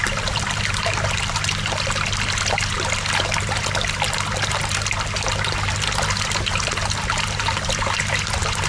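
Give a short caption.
Water running steadily in a koi pond.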